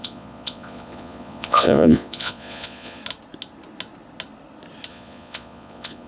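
Anytone AT-588 mobile radio's channel dial and front-panel keys clicking as a memory name is entered character by character: a string of sharp, separate clicks, about two a second. One short sound falling in pitch comes about one and a half seconds in and is the loudest thing.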